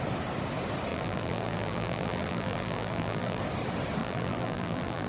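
Steady rushing of a rocky creek as the water tumbles over boulders in small rapids and cascades.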